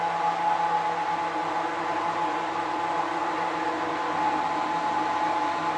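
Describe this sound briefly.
Braun immersion blender running steadily, its blade churning an egg-and-milk mixture in a plastic jug.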